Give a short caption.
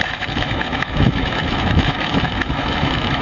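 Wind rushing and buffeting over the microphone of a camera on a racing bicycle moving at about 22 to 26 mph, a steady, uneven rumble with road noise underneath.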